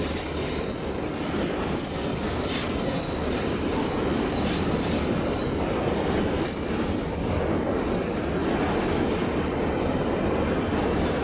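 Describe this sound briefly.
Empty steel coal wagons of a long Babaranjang freight train rolling past on a curve: a steady rumble of steel wheels on rail with scattered clicks over the rail joints and thin wheel squeal now and then.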